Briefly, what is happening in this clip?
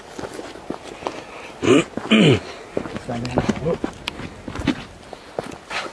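Footsteps of people walking, a run of soft, irregular steps, with a few brief, faint voice-like sounds among them.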